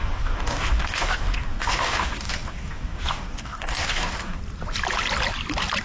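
Water splashing and sloshing in irregular spells, one about half a second in and another near the end.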